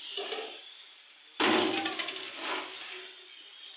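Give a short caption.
Metal cookware clanking.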